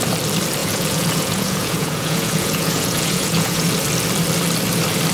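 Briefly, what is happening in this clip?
Breaded bay scallops deep-frying in oil at about 300 degrees in a cast iron pot: a steady, vigorous sizzling and bubbling as the moisture cooks out of them.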